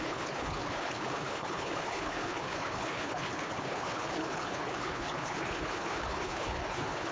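Shallow stream water running steadily over rocks, heard close up.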